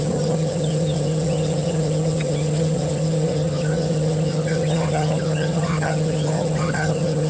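Scattered wild bird calls, growing busier from about four seconds in, over a steady electrical hum and a high, even insect drone.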